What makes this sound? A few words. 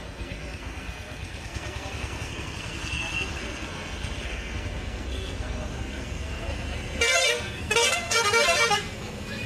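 vehicle horn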